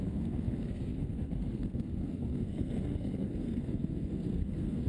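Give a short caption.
Turbocharged SR20DET four-cylinder drift car engine, heard from inside the cockpit, running hard at track speed with steady wind noise.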